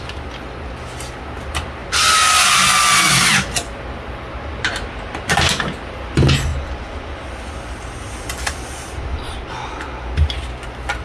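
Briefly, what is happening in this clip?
Scattered clicks and knocks of small parts being handled during printhead reassembly.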